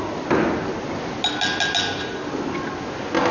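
A spoon clinking against the side of a small glass jug while stirring a liquid mixture. There is a quick run of about four light clinks about one and a half seconds in, with single clinks before and near the end.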